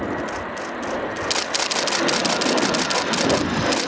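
Engine noise of a Textron AirLand Scorpion jet's twin turbofans as it flies past at low level. From about a second in, a fast, even run of clicks sounds over it.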